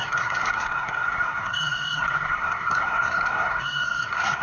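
Tape recording of the Sputnik 1 satellite's radio signal played back: a steady whistling tone over radio hiss and crackle, with a short high beep about every two seconds.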